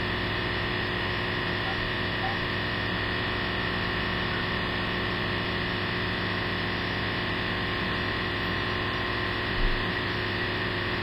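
Steady electrical hum and hiss, with a few faint soft taps and one dull low bump about ten seconds in.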